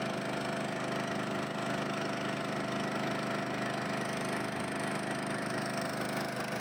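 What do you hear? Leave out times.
Small boat engine running steadily and driving a wooden longboat along a river.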